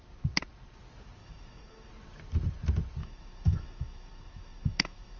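Computer keyboard and mouse: a sharp click, then a short run of soft keystrokes typing a word, then another sharp click near the end.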